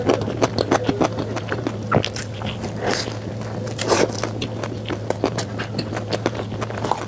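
Close-miked biting and chewing of a cream-filled pastry with a flaky layered crust: a string of irregular clicks and crunches, a few louder bites standing out about once a second.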